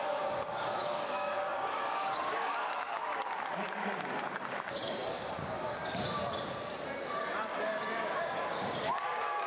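Live basketball game sound in a gym: a crowd talking and a basketball bouncing on the hardwood, with a short laugh about halfway through.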